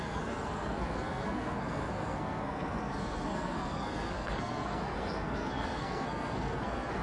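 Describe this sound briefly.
Steady outdoor rumble and hiss, like distant city traffic or wind on the microphone.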